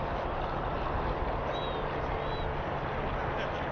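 Wind rushing steadily over the microphone outdoors, with faint distant voices beneath it.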